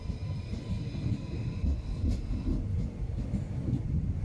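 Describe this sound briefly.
Renfe Civia electric commuter train running past along the platform: a steady low rumble with wheels clicking over rail joints and a thin high whine.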